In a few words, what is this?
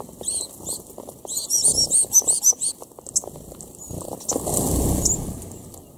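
birds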